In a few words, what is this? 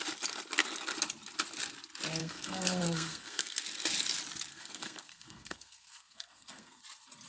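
rabbit cage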